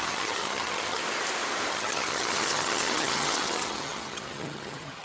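Surf washing onto the beach: a steady rushing noise that swells to its loudest about three seconds in and then eases off, with a few faint ticks.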